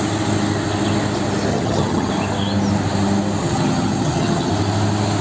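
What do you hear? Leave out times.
Mitsubishi Fuso dump truck's diesel engine running steadily as the loaded truck drives by, with a low, even drone.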